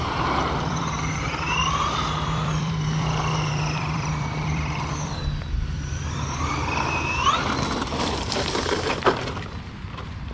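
Redcat Camo TT Pro RC trophy truck's brushless motor whining, rising and falling in pitch with the throttle, over the hiss of its tyres on wet pavement. A sharp knock comes about nine seconds in.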